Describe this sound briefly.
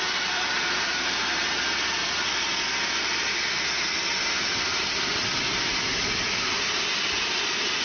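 Sawmill bandsaw machinery running with a steady mechanical drone.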